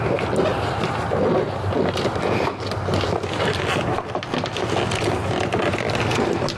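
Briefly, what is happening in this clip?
A bundle of wires in corrugated plastic split loom being forced through a slot in a golf cart's plastic dash panel: continual rustling, scraping and clicking of plastic on plastic.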